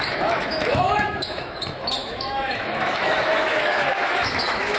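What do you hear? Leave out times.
Live game sound of a basketball game in a gymnasium: a basketball bouncing on the hardwood court in short knocks over a steady din of crowd voices and shouts.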